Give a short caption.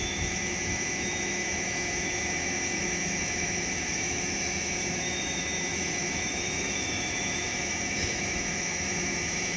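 Electric scissor lift's drive motor running steadily with a constant whine as the platform rises.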